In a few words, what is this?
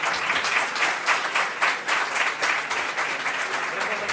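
applause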